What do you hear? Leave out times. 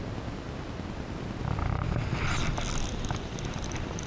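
Spinning reel being cranked close to the microphone.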